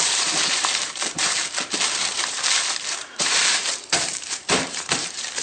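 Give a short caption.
Aluminium foil crinkling and crumpling as hands fold and roll it tightly into a packet, a near-continuous rustle with a few short breaks.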